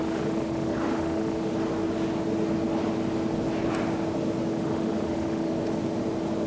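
A steady mechanical hum at one unchanging pitch, over a faint even background noise, with a few light clicks.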